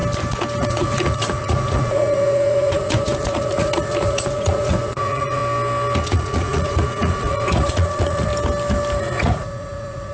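Cookie-cutter forming machine at work: a steady hum with rapid, irregular clicks and clacks as its radial forming tools bend thin steel strip into a gingerbread-man cutter. A louder clack comes about nine seconds in, after which the sound is quieter.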